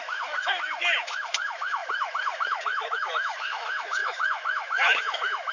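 Police car siren in yelp mode, rapid up-and-down sweeps about five a second, running continuously. There is a brief loud burst of noise right at the start.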